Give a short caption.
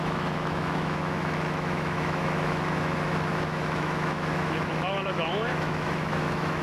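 Paramotor engine running at steady throttle with a constant drone, over a rushing haze of wind.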